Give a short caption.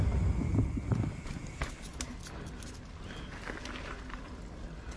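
Mountain bike rolling over a dirt trail: a steady rumble of tyres and wind on the camera, with knocks and rattles from bumps.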